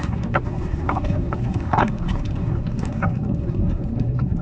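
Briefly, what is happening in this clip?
Fishing net being hauled by hand over the side of a small wooden outrigger boat: irregular knocks and clicks as the net comes over the gunwale, with water dripping and splashing, over a steady low hum.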